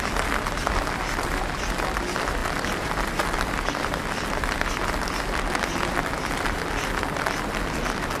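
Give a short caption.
Steady rain, a dense even patter of many small drops.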